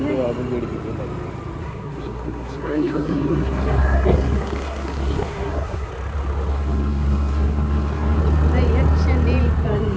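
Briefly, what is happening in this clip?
Wind buffeting the microphone on a moving scooter, a heavy low rumble that swells and eases in gusts, with the scooter's engine running underneath.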